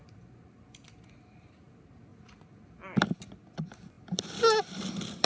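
Clicks and knocks of a plastic CD case being handled, beginning about two and a half seconds in after a quiet stretch.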